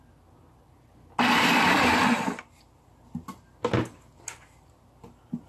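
Countertop electric blender blending tomatoes in one short burst of a little over a second, its sound dying away as the motor stops. A few light knocks and clicks follow.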